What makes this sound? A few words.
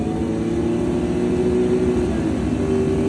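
motorcycle engine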